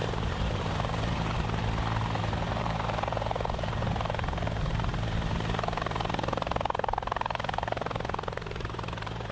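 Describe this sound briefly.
Bell 412 twin-turbine helicopter hovering low and steady while its belly-mounted water tank is filled from a pool by suction hose.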